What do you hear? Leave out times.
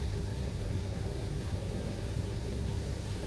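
Automatic car wash running: a steady rumble and hiss from its rotating brushes and water spray working over a car, with a low steady hum underneath.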